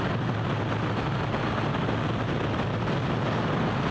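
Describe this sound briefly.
Motorcycle engine running at a steady cruise, under a constant rush of wind and road noise.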